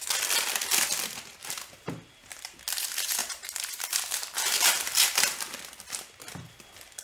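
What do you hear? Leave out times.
Foil trading-card pack wrappers being torn open and crinkled in repeated bursts, one pack after another, with a few soft thumps as the cards are set down on a stack.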